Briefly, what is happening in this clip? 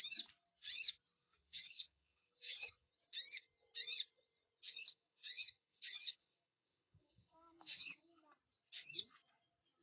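Male olive-backed sunbird calling.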